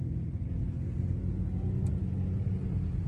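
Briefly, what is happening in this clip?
Off-road vehicle engines running steadily, a low rumble.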